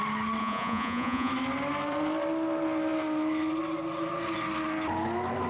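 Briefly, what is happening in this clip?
Drift cars' engines revving up and down, with tyres screeching as the cars slide; the engine pitch climbs and falls with each throttle change.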